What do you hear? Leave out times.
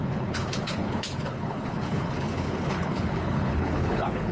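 Converted school bus engine running, heard from inside the cab.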